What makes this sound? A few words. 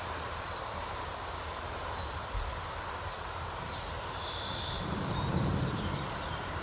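thunder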